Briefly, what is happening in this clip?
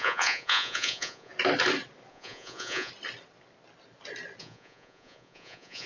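Gloved hands and a fine-tooth comb working hair-straightening cream through wet hair.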